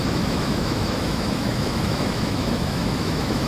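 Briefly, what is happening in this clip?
Loud, steady rushing of heavy flowing water.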